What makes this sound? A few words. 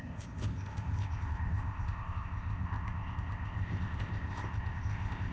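horse hooves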